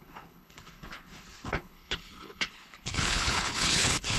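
A few faint clicks and knocks, then, about three seconds in, a gloved hand rubbing across frost on a tarp ceiling: a scratchy brushing that lasts about a second and a half.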